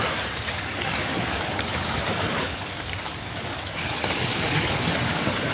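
Rain falling steadily, an even hiss of drops.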